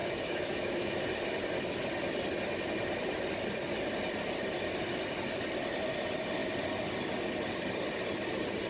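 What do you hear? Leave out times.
Passenger train running steadily at speed, heard from inside its rear coach: an even rumble of wheels on rail with a steady high whine over it.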